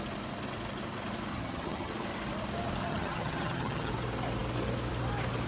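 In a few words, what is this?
truck engine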